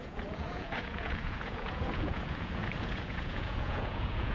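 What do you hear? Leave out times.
Wind buffeting an action camera's microphone over the rumble of mountain bike tyres rolling fast on leaf-covered dirt, with the bike rattling over the bumps.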